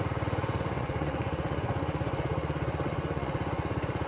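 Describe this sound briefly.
Small motorcycle engine running steadily while riding along a dirt track.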